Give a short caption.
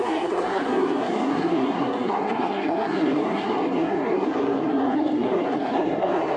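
Super truck race engines running at speed on a short oval track, their steady note wavering up and down as the trucks lap.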